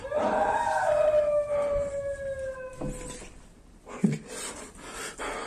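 A long wail that slides slowly down in pitch for nearly three seconds, then two heavy thuds about a second apart: footsteps.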